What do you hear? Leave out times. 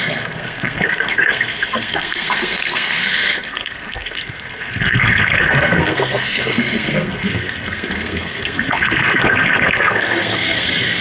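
Scuba diver's regulator underwater.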